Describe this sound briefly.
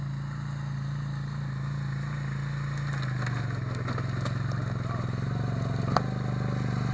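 ATV engine running at a steady low speed, growing louder as the machine drives closer.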